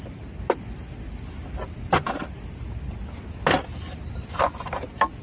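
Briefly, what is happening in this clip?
Coffee gear being handled on a wooden board.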